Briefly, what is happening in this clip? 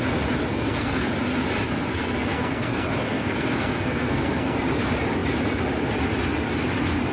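A freight train of tank wagons passing close by at steady speed: the even, continuous noise of steel wagon wheels rolling on the rails.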